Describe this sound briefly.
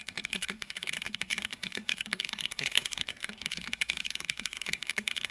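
Mechanical keyboard in an SBL Type DN case, with stock unlubricated Cherry MX Brown switches on a UHMWPE plate and PBT keycaps, typed on quickly and continuously.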